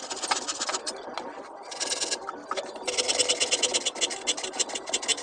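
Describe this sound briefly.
Hand saw cutting through a wooden board.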